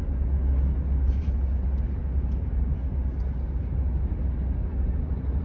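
Inside a moving car: steady low rumble of the engine and tyres on the road.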